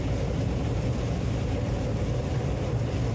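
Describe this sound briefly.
Combine harvester running steadily at a constant engine speed, a loud unbroken machine drone with a strong low hum.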